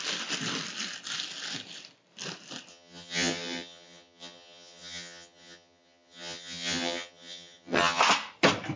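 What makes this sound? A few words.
rustling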